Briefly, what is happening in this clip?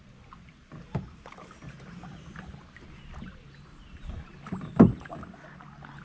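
Kayak being paddled along a river: paddle strokes in the water with irregular sharp knocks against the plastic kayak.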